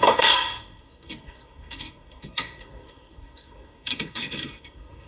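Handling noise: a sharp clack about half a second in, then scattered light clicks and a short run of taps about four seconds in, from small hard parts being handled around the coffee machine.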